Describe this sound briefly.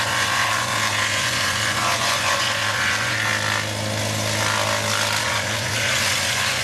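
Morbark Beever M8D disc brush chipper running and chipping brush and branches: a steady drone from the engine and spinning chipping disc under a constant noisy crackle of wood being cut.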